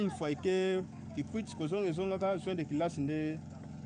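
A man speaking; only speech.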